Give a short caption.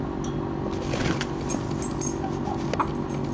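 A steady low mechanical hum with a few fixed tones.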